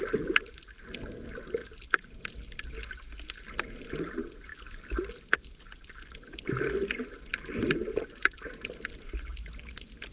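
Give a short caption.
Muffled water sloshing and gurgling around a camera held underwater while snorkeling.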